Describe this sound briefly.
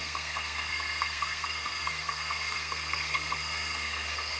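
Small electric drive motor of a walking cube robot, powered from an 8.4 V supply, running continuously with a steady whirring whine and a low hum underneath.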